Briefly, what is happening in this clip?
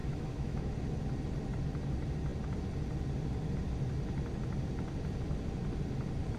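Cabin noise inside an Embraer E175 taxiing after landing: a steady low rumble from its twin GE CF34 turbofans running at low power, with faint scattered ticking over it.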